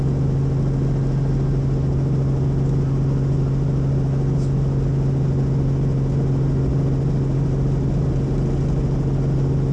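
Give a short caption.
Helicopter running steadily: a loud, even drone built on a strong low hum with a ladder of overtones, unchanging in pitch.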